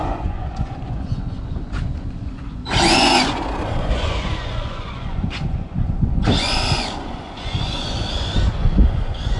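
Brushless electric motor of a Losi 1968 Ford F100 no-prep drag truck (radio-controlled) whining in short bursts as the truck accelerates and brakes on a 2S battery. The whine climbs and falls in pitch, loudest about three seconds in and again about six and a half seconds in, with a fainter burst near eight seconds.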